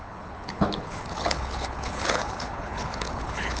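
A metal drum smoker's lid is lifted off, with a single knock about a second in, followed by soft rustling as the foil-wrapped ribs are handled.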